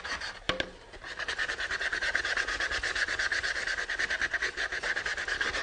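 Sandpaper rubbed by hand along the edge of a thin wooden slide box in quick, even back-and-forth strokes, a steady rasp. It is sanding down a tight fit so the wing will slide freely on the fuselage boom. A short knock comes just before the strokes settle in.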